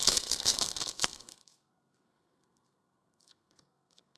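Foil trading-card pack wrapper crinkling as it is torn open and the cards pulled out, stopping about one and a half seconds in. A few faint clicks of the cards being handled follow near the end.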